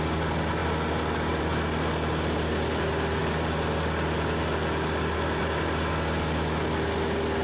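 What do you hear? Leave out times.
Cessna 172's piston engine and propeller droning steadily in cruise, heard from inside the cabin.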